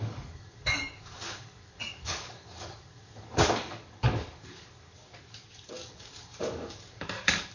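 Kitchenware being handled: a string of separate clinks and knocks of dishes and utensils, one ringing briefly about a second in, the loudest a little before the middle.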